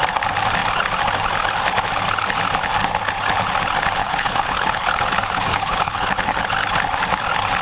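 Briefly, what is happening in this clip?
Plastic toy remote-control car driving over dirt, its motor and gears whirring steadily with the body rattling, heard from a camera mounted on the car.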